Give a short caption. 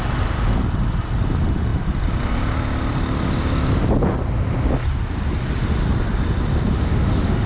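Small 49cc four-stroke engine of a motorized bicycle running under way while it is being broken in, its pitch climbing a few times as it speeds up and holding steady in between, over heavy wind noise on the microphone.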